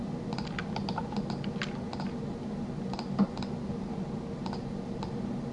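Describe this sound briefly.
Scattered clicks of a computer keyboard and mouse over a steady low hum.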